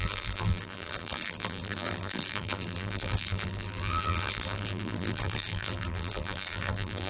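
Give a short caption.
Ratchet wrench on the crankshaft bolt of a Ford 2.3-litre four-cylinder, turning the engine over by hand to check the timing marks after a timing belt change: irregular metallic clicks and clanks of the ratchet and the turning engine.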